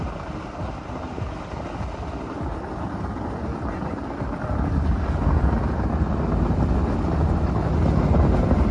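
Borewell drilling rig's engine running steadily nearby, a dense rumble that grows louder about four and a half seconds in, with wind buffeting the microphone.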